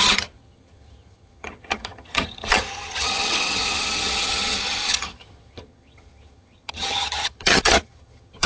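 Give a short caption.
Cordless DeWalt drill/driver spinning out the bolts that hold a truck grille: three short trigger pulls with a whining motor.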